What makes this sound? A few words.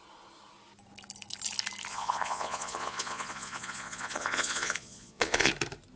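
liquid pouring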